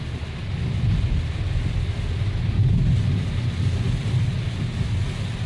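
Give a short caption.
Heavy rain on a car's windscreen and roof heard from inside the moving car, over a steady low rumble of tyres on the wet road.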